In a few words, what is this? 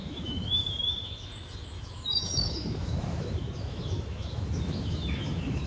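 birds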